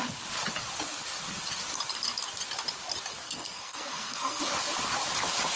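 Fried noodles with cabbage sizzling in a hot frying pan while they are tossed with wooden chopsticks, with a steady hiss and scattered light clicks of the chopsticks and food.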